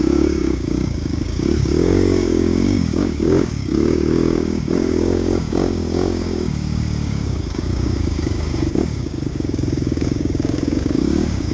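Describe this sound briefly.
Off-road dirt bike engine close to the microphone, its note rising and falling as the throttle is opened and closed again and again on a rough forest trail.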